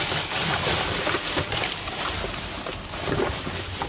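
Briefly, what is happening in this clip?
Plastic garbage bags rustling and crinkling continuously as gloved hands dig through a dumpster's trash, with small crackles and knocks throughout.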